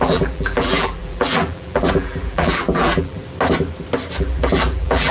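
Black chalk pastel scratching across paper in short, repeated strokes, about two a second, as lines of a drawing are outlined.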